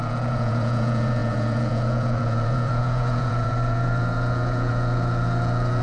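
Yamaha YZF-R3's 321 cc parallel-twin engine running hard with a steady, unbroken note as the bike rounds a corner onto the straight, heard from the onboard camera with wind rush.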